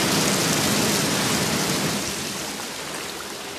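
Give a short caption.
Water gushing from a row of large bath taps into a deep bath.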